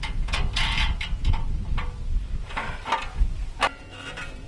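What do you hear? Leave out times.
Quick metallic clicks and clanks of a folding steel fire pit's parts being handled and fitted together.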